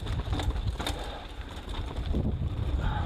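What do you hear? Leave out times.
Wind buffeting an action-camera microphone over the rumble and rattle of a mountain bike's tyres on a dry dirt trail at speed.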